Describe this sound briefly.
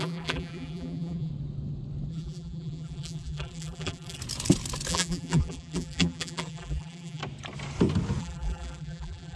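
Scattered metallic clinks and knocks of fishing pliers and a lip-grip tool handled against a boat's deck while a freshly caught fish is unhooked, over a steady low hum.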